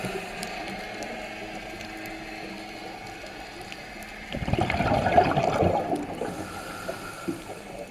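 Underwater scuba diver's regulator: one loud burst of exhaled bubbles about four and a half seconds in, over steady underwater background noise.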